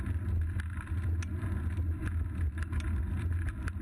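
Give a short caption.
Steady, loud low rumble of wind and road vibration picked up by a GoPro Hero 2 in its housing on a bicycle's seat post while riding, with a constant stream of small clicks and rattles.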